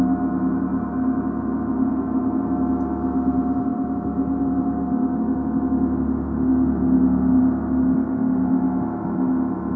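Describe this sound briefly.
Paiste gong played with soft mallets in light, continuous strokes, giving a sustained wash of overlapping tones.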